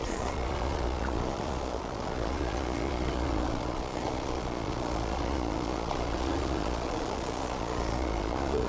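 Fast, rocky river rushing steadily around a Hero Xpulse 200 4V motorcycle in mid-crossing, with the bike's single-cylinder engine running low beneath the water noise.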